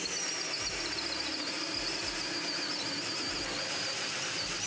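DeWalt cordless drill in its high-torque mode driving a 3-inch hole saw through a wooden board. It runs under load with a steady high motor whine that wavers slightly in pitch over the rasp of the saw teeth cutting the wood.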